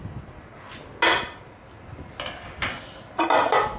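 Steel ladle knocking against the rim of a metal pressure-cooker pot, the clanks of a ladle being tapped off after stirring: one loud clank about a second in, then five quicker clanks over the last second and a half.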